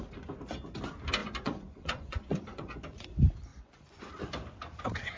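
Footsteps on a concrete S-tile roof: irregular clicks, scuffs and knocks of shoes on the tiles, with one louder, deeper knock a little past the middle.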